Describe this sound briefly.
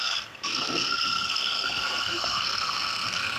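Spinning wooden spindle on a wood lathe being cut by a hand-held turning tool.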